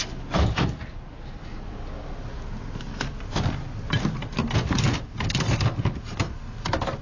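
A series of metal clunks and rattles from a locked truck toolbox being opened and a torque wrench taken out from among other tools. There is a single knock about half a second in, then a dense run of clatter through the middle.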